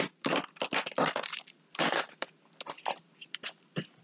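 A large sheet of drawing paper being slid and shifted about on a table. It rustles and crinkles in a string of short, irregular bursts.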